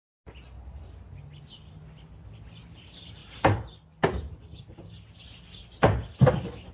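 Four sharp knocks in two pairs, about two seconds apart: a balance board (a plank on a round roller) tipping and striking the paving as a man rocks on it. Birds chirp faintly in the background.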